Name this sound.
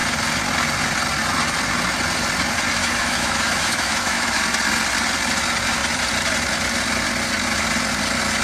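log splitter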